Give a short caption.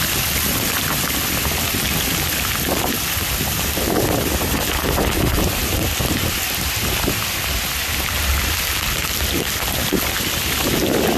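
Heavy rain falling steadily on pavement and open ground.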